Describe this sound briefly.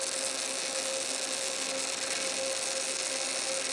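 Panasonic TAWERS robot's Active MAG welding arc at about 120 A, a steady hissing crackle with a constant hum underneath.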